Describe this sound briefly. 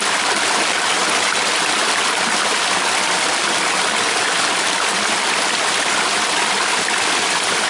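Mountain stream cascading down a rocky waterfall, a steady rush of water.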